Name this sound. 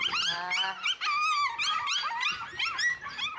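puppy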